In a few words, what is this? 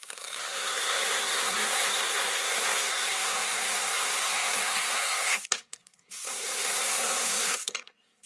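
cordless drill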